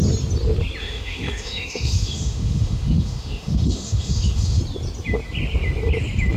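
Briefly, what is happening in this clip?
Eurasian skylark singing: short, high warbling phrases repeating throughout.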